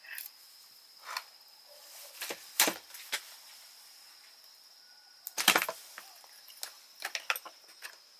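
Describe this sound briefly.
Scattered sharp metallic clinks and knocks, like tools or small metal parts being handled and set down, over a steady high insect drone.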